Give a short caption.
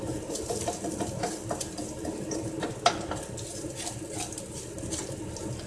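Kitchen range-hood exhaust fan running with a steady whoosh and hum, over which a couple of sharp knocks sound.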